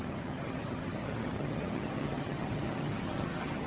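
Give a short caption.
Steady rush of breaking ocean swell and surf in a harbour entrance channel, with a low steady hum underneath.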